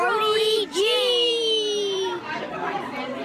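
Young children's voices talking and calling out, high-pitched, with one long drawn-out call that slowly falls in pitch about half a second in.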